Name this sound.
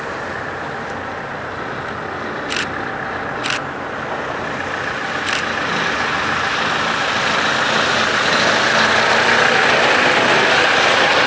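diesel engine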